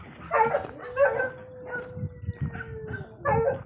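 A dog barking several times in short bursts, with a long, thin, slightly falling whine between the barks.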